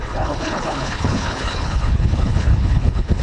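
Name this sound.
wind noise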